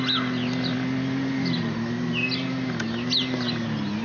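Small birds chirping, short high calls a few times, over a steady low hum.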